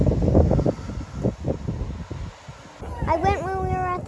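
Wind buffeting the microphone outdoors for about the first second, easing into quieter background noise with a few low bumps. A voice starts about three seconds in.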